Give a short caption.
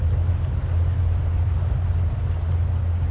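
Pontoon boat under way: a steady low rumble from its motor, with an even rushing hiss of water and air over it.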